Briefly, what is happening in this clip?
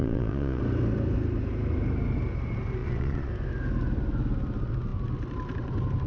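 ATV engine running while the quad is ridden.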